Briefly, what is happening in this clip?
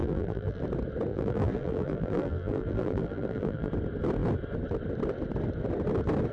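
Heavy wind rush buffeting the microphone of a camera mounted on a Honda motorcycle riding at highway speed, with the motorcycle's engine running steadily underneath.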